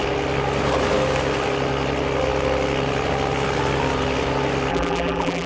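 A passenger ship's engine running at a steady low hum, over the rush of water churning in its wake.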